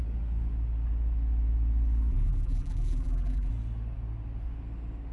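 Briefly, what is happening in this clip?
City street traffic: engines of passing and idling vehicles, among them a delivery box truck, rising and falling in three swells.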